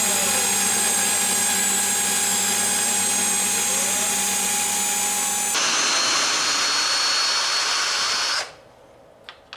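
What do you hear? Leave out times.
CNC router spindle running steadily while cutting a profile out of a sheet, with a tone that slides up and down as the machine moves.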